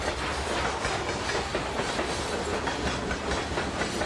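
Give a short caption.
Freight train's covered hopper cars rolling steadily past at close range, a loud continuous rumble with the steel wheels clicking and clattering over the rails.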